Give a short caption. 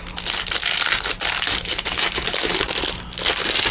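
The plastic wrapper of a 2019 Absolute Football trading-card pack crinkling and tearing as it is ripped open and peeled off the cards.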